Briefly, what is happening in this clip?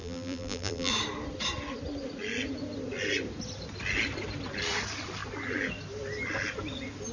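Pigeons cooing, several overlapping at once.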